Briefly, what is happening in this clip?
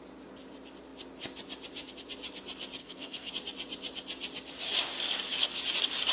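Acorn starch being sifted through a stainless-steel sieve over a metal bowl: a fast, even rasping of powder on the mesh in two long stretches.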